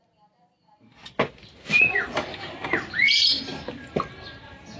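Plastic dipper knocking against a plastic basin and scooping coconut water, with a few sharp knocks and short squeaky chirps, one falling and one rising, about two and three seconds in.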